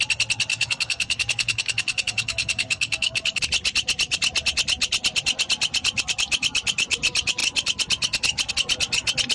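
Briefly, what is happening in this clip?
Walang kecek katydid (bush cricket) stridulating: a steady, fast, even run of high-pitched clicking calls.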